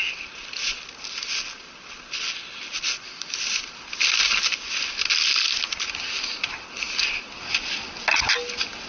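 Footsteps crunching in snow and clothing brushing through dry twigs and brush, in uneven bursts, with a sharp louder crackle near the end.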